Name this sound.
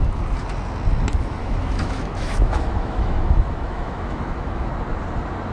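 excavator engine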